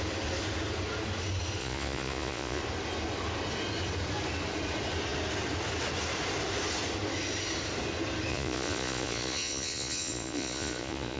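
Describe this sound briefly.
Norfolk Southern double-stack intermodal train's well cars rolling by on a bridge overhead: a steady, loud rumble of wheels on rail.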